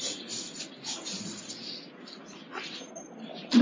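Scattered light rustles, taps and clicks of someone moving about and handling papers and a book at a lectern.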